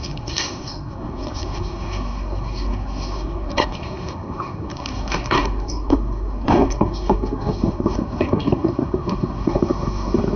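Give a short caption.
Plastic wrapping being peeled and crinkled off a plastic toy capsule ball.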